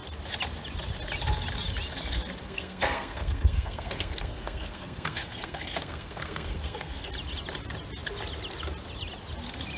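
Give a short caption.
A small flock of chicks and ducklings peeping and cheeping while they feed, faint and scattered.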